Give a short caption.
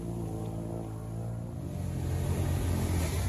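ATV engines, among them a Can-Am Outlander 850's V-twin, revving up and down again and again under load as the quads push through mud and water.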